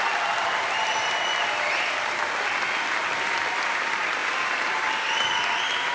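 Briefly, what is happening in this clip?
Concert audience applauding steadily, with scattered voices calling out over the clapping.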